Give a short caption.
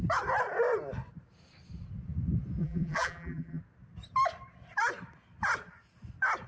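Vizsla dogs barking in play.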